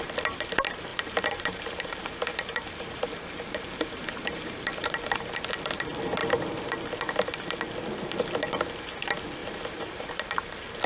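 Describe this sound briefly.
Heavy rain: a steady hiss of rainfall with many irregular, sharp taps of drops striking close by.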